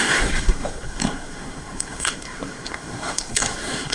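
A crunching, rustling noise close to the microphone for about a second, followed by scattered faint clicks and small mouth sounds.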